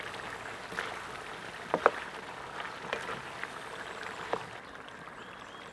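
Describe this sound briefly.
Pork adobo in thick coconut-milk sauce simmering in a wok, a soft steady bubbling, with a few sharp clicks.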